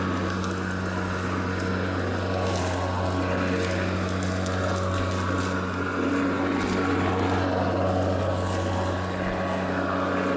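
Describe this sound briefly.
Atlas 80V brushless cordless self-propelled lawn mower running steadily while cutting grass: an even electric hum with a low drone and an airy, blower-like rush from its finned mulching blade. It is much quieter than a gas mower.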